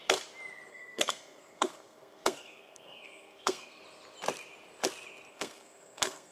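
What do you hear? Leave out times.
Axe (Gränsfors Bruk Vildmarksyxa) chopping wood.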